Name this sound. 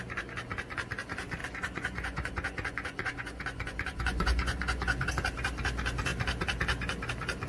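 dog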